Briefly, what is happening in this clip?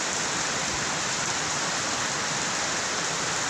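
Steady rain falling on banana plants, trees and wet ground: an even, unbroken hiss with no thunder.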